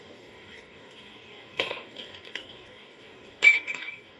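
Ice cubes dropped by hand into drinking glasses, clinking against the glass. There are two clusters of clinks, one about one and a half seconds in and one near the end; the later one is loudest and has a short ring.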